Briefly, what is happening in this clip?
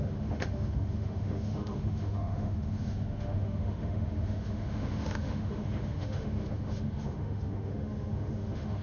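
Interior sound of an Elizabeth Line Class 345 electric train under way: a steady low rumble and hum of wheels on track.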